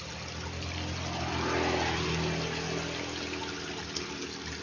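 Water trickling and flowing in a small irrigation ditch. A low hum runs underneath, swelling about two seconds in and easing off.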